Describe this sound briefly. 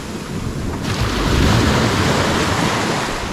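Surf washing up a beach.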